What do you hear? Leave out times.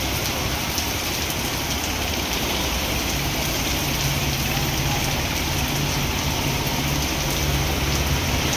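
Heavy rain pouring steadily onto a wet paved road.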